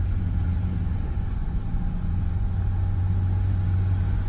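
Light aircraft's piston engine and propeller droning steadily, heard inside the cockpit in flight.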